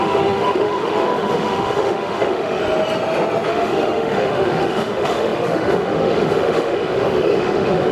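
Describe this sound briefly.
New York City Subway R188 train departing a station and running away into the tunnel, with a steady rumble from the wheels on the rails.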